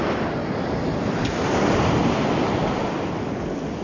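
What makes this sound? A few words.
surf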